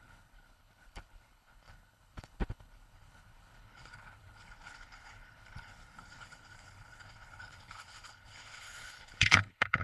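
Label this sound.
snowboard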